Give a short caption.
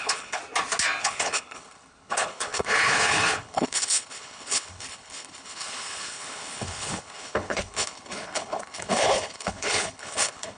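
Handling noises at a wooden table.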